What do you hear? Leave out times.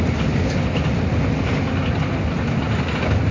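Inside a moving city bus: steady drone of the drivetrain and tyre noise on the road.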